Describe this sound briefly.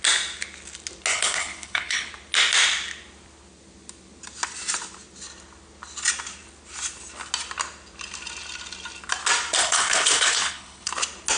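Small plastic containers being opened and handled, with plastic beads and sprinkles rattling and clinking as they pour into a glass bowl. The sound comes in separate short bursts of clicks and rattles.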